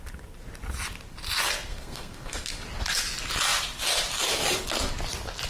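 Paper wrapping crinkling and tearing as it is pulled off a small clamp by hand: irregular crackly rustles that start about half a second in and grow busier through the middle.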